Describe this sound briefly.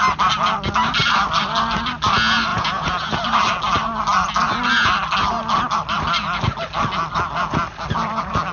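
Geese honking loudly and without pause during a fight on the water, with splashing.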